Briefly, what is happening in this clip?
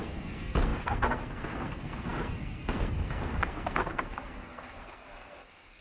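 Full-suspension mountain bike rolling fast down rough dirt singletrack.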